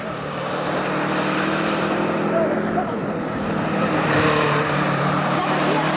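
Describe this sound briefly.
Rally car engine running hard as the car charges down a dirt stage toward and past the spectators.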